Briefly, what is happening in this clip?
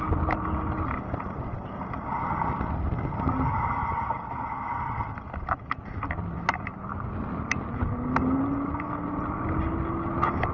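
Fat-tire electric bike being ridden: a thin motor whine that slowly rises in pitch, over a steady rushing noise from the tyres and wind, with a few sharp ticks.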